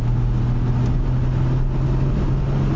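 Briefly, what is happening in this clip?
2013 Ford Mustang V6 heard from inside the cabin, its engine running steadily with road and tyre noise.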